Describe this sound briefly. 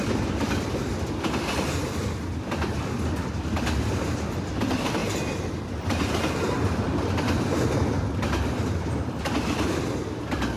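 Freight train cars rolling past, their wheels clacking over the rail joints in a steady run of clicks over a continuous rumble.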